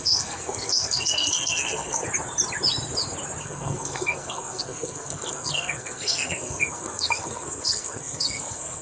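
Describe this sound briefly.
Baya weavers chirping and chattering around their nests over a steady high insect buzz.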